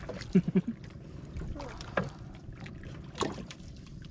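Short knocks and handling noises on the wooden deck of a small outrigger boat, loudest in a quick cluster about a second in, over a steady wash of wind and water.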